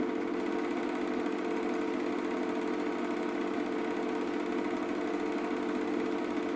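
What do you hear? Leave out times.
Steady, unchanging mechanical whirr of a cine film projector running, with no change as the aircraft pass. It is the projector's own noise, not the sound of the helicopters.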